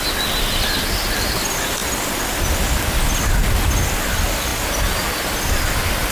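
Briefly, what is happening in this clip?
Outdoor ambience.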